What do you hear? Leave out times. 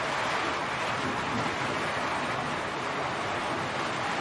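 Heavy rain falling steadily.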